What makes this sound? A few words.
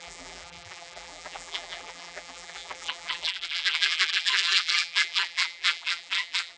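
guinea fowl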